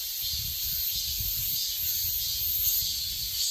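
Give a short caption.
Outdoor ambience.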